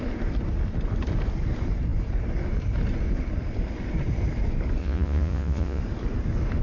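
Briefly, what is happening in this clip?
Wind buffeting the microphone of a camera on a mountain bike riding fast down a dirt singletrack, over a steady low rumble of the tyres, with scattered sharp clacks as the bike goes over bumps.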